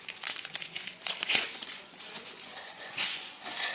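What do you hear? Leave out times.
Plastic packaging and white foam wrapping crinkling and rustling as hands unwrap a parcel, with irregular crackles throughout.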